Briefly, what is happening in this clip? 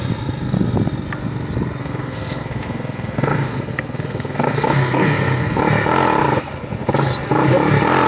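Yamaha Raptor 350 quad's single-cylinder four-stroke engine being ridden, revved in short repeated bursts.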